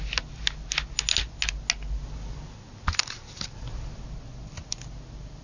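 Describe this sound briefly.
Close-miked handling of small plastic cosmetic tools and packaging during a liquid lipstick repair.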